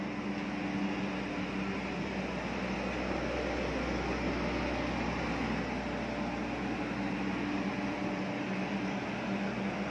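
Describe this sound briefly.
ULISE silent diesel generator running in its soundproof canopy, warming up after a cold start: a steady hum with a few held tones.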